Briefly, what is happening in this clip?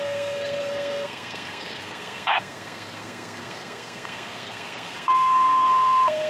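Two-tone sequential paging tones, the kind sent over radio to set off an outdoor warning siren.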